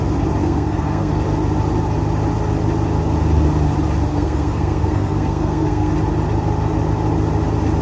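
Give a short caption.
New Holland Dabung 85 hp tractor engine running steadily under load, driving a wheat thresher through its PTO shaft, with the thresher drum running along with it.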